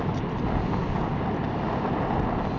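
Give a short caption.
Knife shaving thin curls off a wooden stick to make a feather stick: a run of short, sharp scraping clicks.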